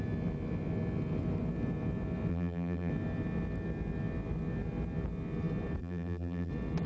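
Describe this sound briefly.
Airbus A320 jet engines heard from inside the cabin.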